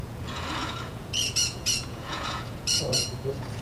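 A bird squawking: short, high, grating calls in quick runs of two or three, twice.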